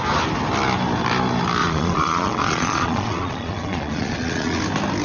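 Motorcycle engines running at low speed amid the general noise of a crowd on foot, with a brief loud sound about two seconds in.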